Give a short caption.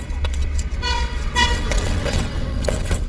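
Rummaging through a fabric waist bag: small clicks, rustles and a jangle of keys over a low steady rumble.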